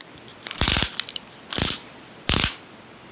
Sound effects > Other mechanisms, engines, machines
Ratchet/Mechanical Screwdriver cranking
Sound from a mechanical screwdriver action. Recorded with an LG Journey Phone